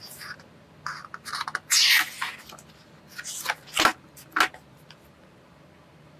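Paper pages of a paperback colouring book being flipped and slid by hand: several short rustling swishes. About three and a half seconds in, two sharp taps half a second apart as the book is closed and its cover handled.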